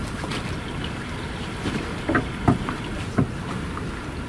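Campfire embers crackling, a few scattered soft pops over a steady outdoor hiss.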